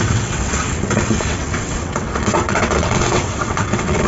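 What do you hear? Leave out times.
A fold-out CD booklet's glossy paper being unfolded and handled.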